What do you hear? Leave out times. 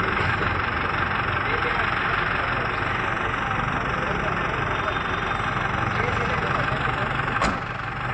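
A motor vehicle engine idling steadily amid street traffic noise, with indistinct voices of a crowd talking.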